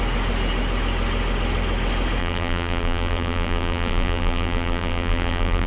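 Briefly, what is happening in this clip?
Caterpillar D6D bulldozer's six-cylinder diesel engine idling steadily, still cold, shortly after a cold start.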